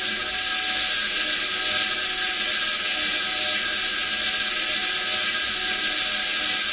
Friction - Grinding - Looped
Friction loop made from feedbacking the tails of a looped sample.